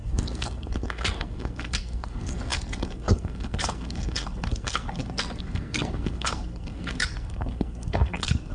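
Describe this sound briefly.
Close-up eating sounds: someone chewing spoonfuls of avocado ice cream, with wet mouth clicks and smacks coming irregularly throughout, over a steady low hum.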